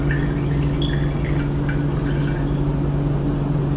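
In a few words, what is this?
dripping liquid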